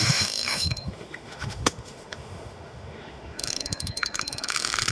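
Fishing reel being cranked, its gears ticking rapidly, starting a little past halfway through. A short rush of noise at the very start.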